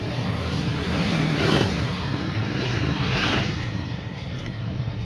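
Road traffic passing, mainly motorbike engines, swelling about one and a half seconds in and again about three seconds in, then fading.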